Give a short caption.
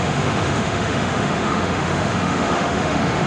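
Heavy diesel construction machinery, a wheel loader among it, running steadily under load.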